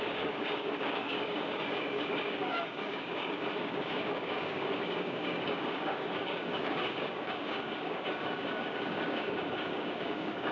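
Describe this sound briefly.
Tobu 5050 series electric train running at a steady speed, heard on board. The gears of its nose-suspended traction motors give a steady whine over the clatter of the wheels on the rails, and the rhythmic knocking of a flat spot, worn into a wheel by a skid, is mixed in. The tape recorder's built-in microphone distorts the sound.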